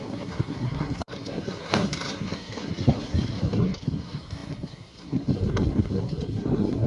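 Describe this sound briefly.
Indistinct voices of several people talking and calling out, with wind on the microphone.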